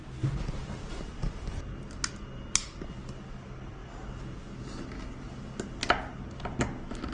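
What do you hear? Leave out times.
Sharp plastic clicks and rattles as a table lamp's power cord, plug and inline switch are handled and plugged into a desk outlet, over a steady low room hum. Several separate clicks.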